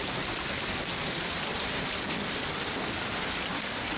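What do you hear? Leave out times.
Heavy hailstorm with rain: large hailstones and rain pelting the street and parked cars in a loud, dense, steady rush of impacts.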